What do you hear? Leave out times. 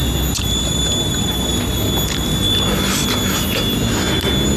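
Close-up chewing of crispy dendeng balado (chili beef jerky), with scattered crunches and clicks, over a steady high-pitched whine and a low rumble.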